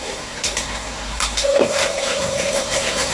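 Spatula stirring thick tomato stew in a metal pot, with a few sharp metal clinks; one, about two seconds in, leaves a short ringing tone.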